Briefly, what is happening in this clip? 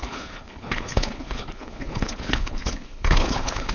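Mountain bike being ridden down a rough dirt trail: tyres crunching over dirt and rocks and the bike rattling with many irregular knocks, over a steady low rumble.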